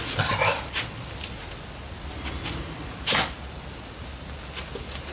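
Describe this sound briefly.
A small dog's claws, with a rabbit's feet, clicking and scrabbling on a hardwood floor as the two play.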